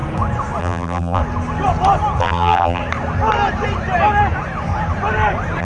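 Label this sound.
crowd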